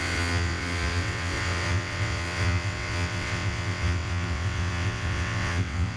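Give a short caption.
Briggs & Stratton Animal kart engine at racing speed, heard onboard.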